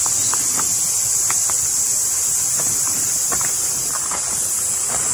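Steady high-pitched insect chorus in summer woodland, with faint irregular footsteps crunching on a gravel path beneath it.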